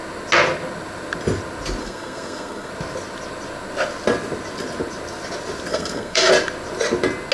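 Kitchen knife and a small wooden cutting board knocking: a sharp knock about half a second in and a few lighter taps, then near the end a run of clatter and a short scrape as chopped onion is pushed off the board with the knife into a stainless steel saucepan.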